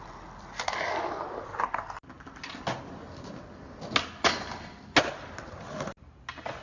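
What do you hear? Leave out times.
Skateboard tricks on street handrails: the board scraping along a metal rail, wheels rolling on concrete, and several sharp pops and slaps of the board on take-off and landing.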